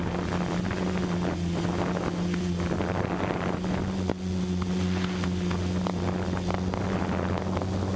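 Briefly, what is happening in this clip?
Quadcopter drone's motors and propellers humming steadily.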